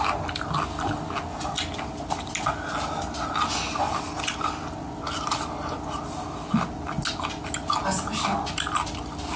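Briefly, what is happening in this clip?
A whole pickle being bitten and chewed.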